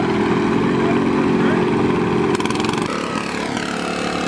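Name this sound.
lawn mower engine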